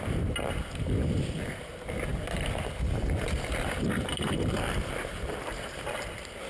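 Wind rushing over an action camera's microphone as the wearer skates, swelling and fading with each push, with ice skates scraping and a few sharp clicks of sticks or puck.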